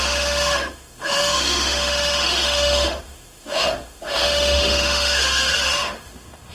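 Taig CNC mill table driven by a 100 W JMC iHSV57 servo through its 20 TPI leadscrew at 200 inches per minute, about 4000 RPM at the motor. It makes three rapid traverses of about a second and a half to two seconds each, with a brief blip between the second and third, and short pauses between moves. Each traverse is a steady whine over a low hum, and at this speed the servo still sets up some vibration in the machine.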